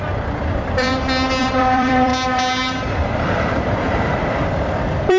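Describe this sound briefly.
Heavy truck engines running as lorries pull away, with a truck horn sounding.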